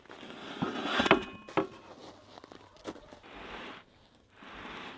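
Eating crunchy food: a few sharp clicks and a short metallic ring in the first two seconds, then soft crunching chews about once a second.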